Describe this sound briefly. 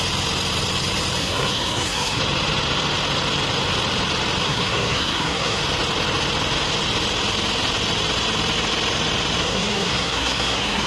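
Band sawmill running steadily, its blade cutting lengthwise through a large trembesi (rain tree) log.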